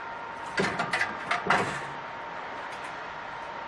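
Several short clanks and knocks of the steel frame and parts of a chalk making machine being handled, bunched together about a second in, over a steady background hum.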